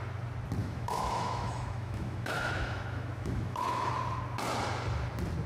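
Pickleball rally: five sharp pops of paddles hitting the plastic ball, about a second apart, each ringing briefly, with fainter taps between them.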